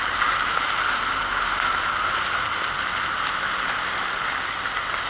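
Handheld sparklers fizzing with a steady hiss, with a couple of sharp crackles, one about one and a half seconds in and one near the end.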